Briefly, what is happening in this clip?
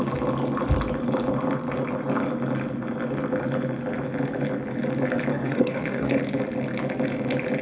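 Hot water poured in a thin stream into a glass mug holding a tea bag and a lemon slice, splashing steadily as the mug fills.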